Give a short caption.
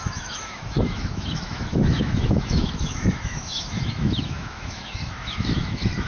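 Birds singing and calling outdoors, quick chirps and trills throughout, with harsh caws among them.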